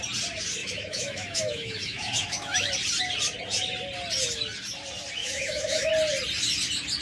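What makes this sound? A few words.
dove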